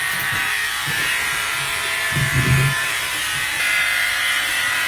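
Steady electric buzz of a small motor running, with a short low sound about two and a half seconds in.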